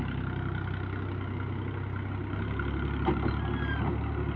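Alghazi 65 HP tractor's diesel engine running steadily as it hauls a heavily loaded sugarcane trailer, its note shifting slightly partway through. A clank and a brief squeal come about three seconds in.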